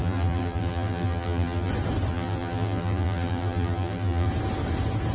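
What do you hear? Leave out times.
Military helicopter heard from inside the cockpit in flight: a steady engine and rotor drone with constant high whines.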